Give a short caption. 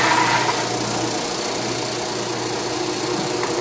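Flatmaster drum sander running with a steady motor hum.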